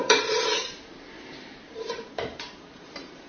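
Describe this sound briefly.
Metal ladle clinking against a steel bowl and a glass baking dish while custard is ladled over cake slices.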